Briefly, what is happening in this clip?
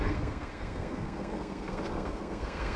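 Wind buffeting the camera microphone over the rumble of mountain-bike tyres on a wet gravel trail, with frequent knocks and rattles from the bike over bumps.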